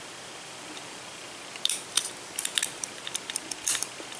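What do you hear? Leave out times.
Steel tweezers clicking and scraping against a euro lock cylinder's plug while picking a pin out of its pin hole.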